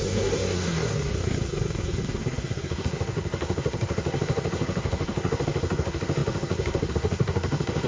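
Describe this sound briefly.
Motorcycle engine idling.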